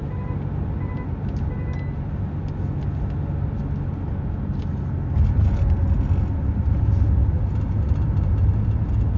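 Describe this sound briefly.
Low rumble of engine and road noise inside a moving car's cabin.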